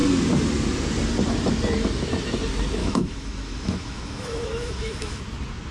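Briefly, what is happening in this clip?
A girl screaming and crying some way off, her voice wavering up and down.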